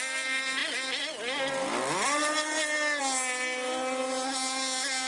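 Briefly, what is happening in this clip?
Gas RC speedboat's two-stroke QD25 engine running at speed.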